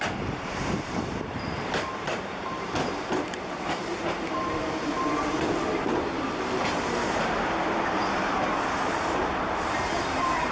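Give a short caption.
Electric train running along the track, growing louder.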